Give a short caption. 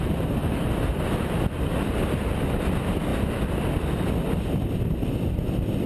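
Wind rushing over a GoPro action camera's microphone, mixed with the BMW F650GS motorcycle's engine, while riding at steady road speed.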